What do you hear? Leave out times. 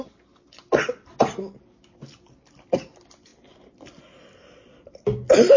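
A woman's coughing fit.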